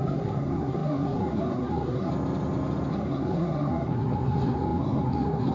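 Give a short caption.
Underfloor diesel engine and running noise of a Class 158 diesel multiple unit, heard inside the passenger saloon as the train runs along.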